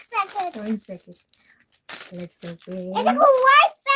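A crinkly foil wrapper rustling and tearing as small hands pull it open, with a short sharp burst of crinkling about two seconds in. Voices are heard at the start and again near the end.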